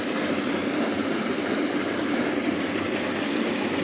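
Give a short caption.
Stream water running: a steady, even rush of flowing water.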